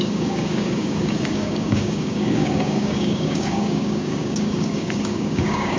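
Fingers mixing and squishing cooked rice on a steel plate, with scattered faint clicks of fingers against the plate, over a steady low hum.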